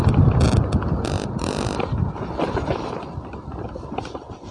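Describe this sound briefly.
Motorcycle riding along a rough lane, with a low rumble, wind buffeting the microphone and scattered clicks and rattles.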